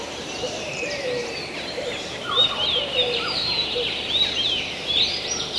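Several forest birds calling over faint ambient hiss: repeated short, sweeping whistled notes, some low and some high, the high ones louder from about two and a half seconds in.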